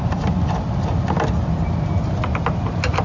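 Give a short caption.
Hand screwdriver backing out the screws of a pump drive's plastic cover.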